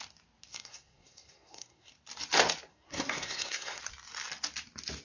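Small plastic zip bags of metal RC parts crinkling as they are handled: a few faint rustles at first, a loud crackle a little under two and a half seconds in, then steady crinkling of the bags being picked through until shortly before the end.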